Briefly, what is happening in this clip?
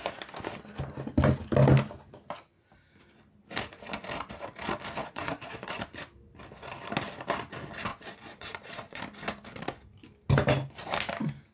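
A paper envelope being handled and cut open with scissors: crinkling and rustling paper with snips of the blades.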